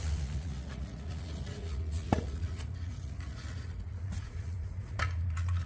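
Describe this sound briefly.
Bubble wrap and a cloth bag rustling and crinkling as a part is unwrapped by hand.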